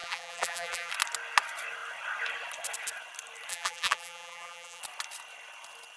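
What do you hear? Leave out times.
Thin 24-gauge sheet-metal pieces clinking, tapping and scraping against a metal table as they are handled and fitted together, with many sharp irregular clicks and a steady high whine underneath.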